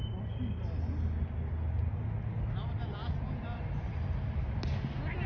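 A cricket bat striking the ball once, a single sharp crack about four and a half seconds in, heard from a distance across the field over a steady low rumble.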